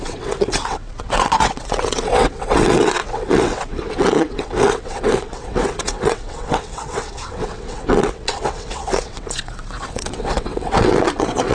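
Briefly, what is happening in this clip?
Person biting and chewing dry, crispy powdered ice: a continuous run of sharp, crisp crunches, with a few louder bites standing out.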